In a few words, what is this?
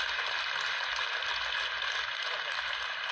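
applause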